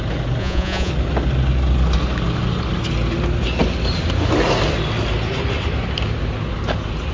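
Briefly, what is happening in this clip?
Vehicle noise.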